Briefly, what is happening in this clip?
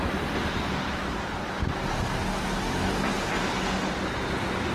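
A car passing on a town street, with steady engine and tyre noise.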